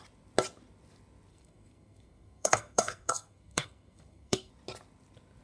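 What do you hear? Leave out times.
A metal fork clinking and scraping against a stainless steel bowl while mixing flaked salt fish: irregular sharp taps.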